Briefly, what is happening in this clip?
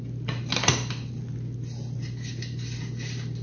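A few sharp metallic clinks and knocks.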